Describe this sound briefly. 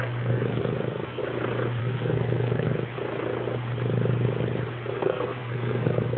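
A domestic cat purring close up while it kneads a soft blanket.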